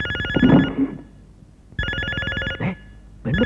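A telephone bell ringing in repeated bursts just under a second long: three rings, the last starting near the end.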